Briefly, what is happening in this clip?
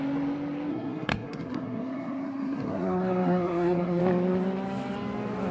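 Endurance race cars accelerating past one after another. Their engine notes climb in pitch and step back down at each upshift.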